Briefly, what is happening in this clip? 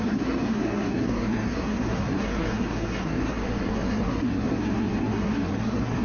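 JCB excavator's diesel engine running steadily as the hydraulic arm works the bucket through wet soil.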